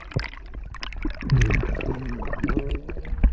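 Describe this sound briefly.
Seawater sloshing and gurgling around a waterproof action camera as it goes in and out of the sea beside a small sailboat's hull.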